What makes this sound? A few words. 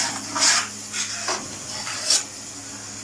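scraping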